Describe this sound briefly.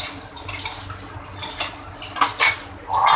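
Steel knife clinking and scraping against a steel plate while pieces of steamed dhokla are cut and lifted out, a handful of sharp clicks.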